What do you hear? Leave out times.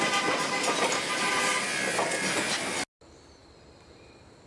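A 4-4-0 steam locomotive passing close and loud.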